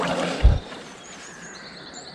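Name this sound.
handling noise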